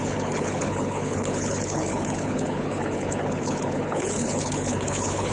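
JCB backhoe loader digging stony soil: its diesel engine hums steadily under a gritty patter of earth and stones scraping and trickling from the bucket. A few faint clicks come about three and a half seconds in.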